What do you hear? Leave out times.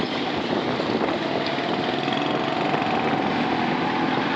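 Small vehicle's engine running while on the move through traffic, its note shifting and climbing with speed.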